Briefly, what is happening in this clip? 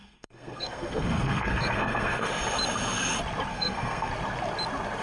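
Scuba diver breathing through a regulator underwater.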